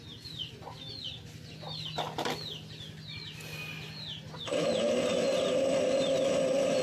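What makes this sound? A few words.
metal lathe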